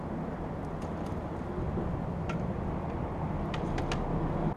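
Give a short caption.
A hooked black crappie splashing at the surface beside the boat as it is reeled in, over a steady low hum that grows louder.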